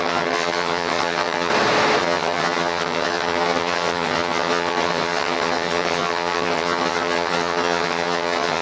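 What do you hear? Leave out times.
Laser cutting machine running while it cuts into stone tile: a steady, even rushing whir of fans and air, with a constant hum throughout.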